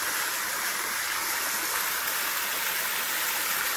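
Mountain forest stream running over rocks: a steady, even rush of water.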